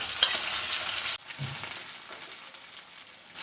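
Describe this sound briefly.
Boiled potato pieces and chopped tomatoes frying in hot oil in a kadhai.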